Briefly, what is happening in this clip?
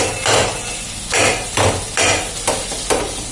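A metal ladle stirring sliced potatoes and fenugreek leaves frying in an aluminium pot, clinking and scraping against the pot in quick runs over a steady sizzle.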